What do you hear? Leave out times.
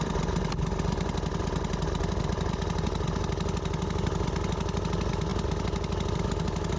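Small Honda four-stroke outboard motor running and being revved up, while its propeller does not turn and the boat does not move.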